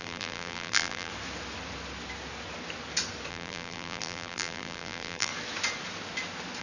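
Steady hiss of a rain shower, with irregular sharp taps of drops striking a hard surface close by, about seven in all, the loudest about half a second in.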